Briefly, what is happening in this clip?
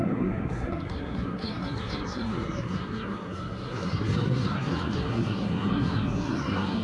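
Small birds chirping in short repeated notes over a steady background rumble.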